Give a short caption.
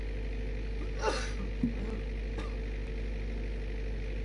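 Komatsu PC45 mini excavator's diesel engine running steadily.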